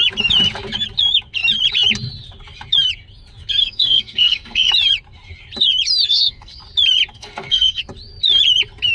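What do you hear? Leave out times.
Common ringed plover chicks, a few days old, peeping over and over in short high calls.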